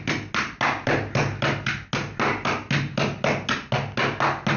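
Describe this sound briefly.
A trowel scraping and spreading a coarse concrete-and-gravel mix in a metal tile mould.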